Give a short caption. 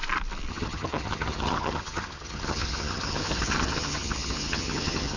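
Privateer 161 enduro mountain bike descending a dirt trail at speed: tyres rumbling over ground, roots and rocks, with the chain and drivetrain rattling and sharp knocks from impacts throughout, and a high freehub ticking that drops out briefly a few times.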